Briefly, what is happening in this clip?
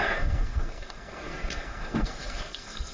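Scattered sharp clicks and small knocks as hands work spark plug wires onto a tractor's distributor cap, rubber boots being pushed over the cap terminals.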